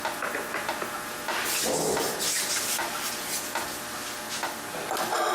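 Non-stick frying pan on a stovetop: light scattered ticks, a soft rubbing swish about one and a half seconds in, then a louder scrape and rattle near the end as the pan is shifted and lifted to swirl the oil, leaving a faint metallic ring.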